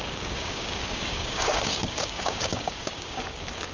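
A lagotto romagnolo puppy's footsteps close by on the snowy forest floor: a short, irregular run of clicks and knocks just under a second long, starting about one and a half seconds in, two of them louder than the rest.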